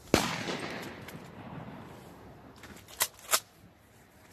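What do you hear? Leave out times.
Duck hunters' shotguns firing.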